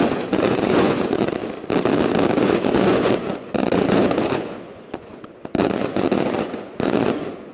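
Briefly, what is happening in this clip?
Maltese daylight fireworks: aerial shells bursting overhead, each scattering many small bright reports, so the bangs run together into dense crackling volleys.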